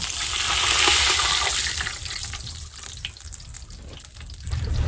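Hot oil sizzling in a metal pot as a fried boolani is turned with tongs and lifted out. The sizzle is loudest for the first couple of seconds, then dies down, with a few light clicks. A low rumble rises near the end.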